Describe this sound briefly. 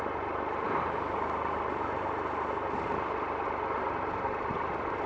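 Triumph Explorer XCa 1215cc three-cylinder engine idling steadily with the bike at a standstill.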